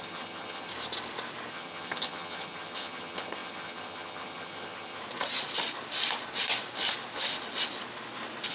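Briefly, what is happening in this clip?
Light, quick taps of fingers on a folded paper, shaking tiny sundew seeds out onto a peat moss and perlite mix.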